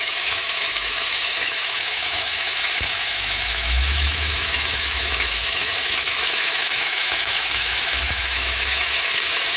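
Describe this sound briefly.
Minced beef sizzling as it is dropped in small pieces into hot oil in a stainless steel pan.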